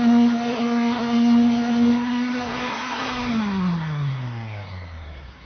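Electric orbital sander running against a fiberglass boat hull with a steady hum and gritty rasp; the rasp eases about two seconds in as it comes off the surface, and after about three and a half seconds the sander is switched off and its motor winds down, the hum falling in pitch and fading.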